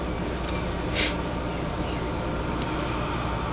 Soundscapes > Indoors
Working at office with open window
ambiance, click, computer, keyboard, mouse, office, typing